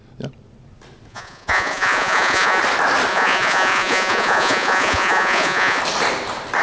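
An audience applauding. The applause starts about one and a half seconds in, after a short quiet, and dies away near the end with a few last claps.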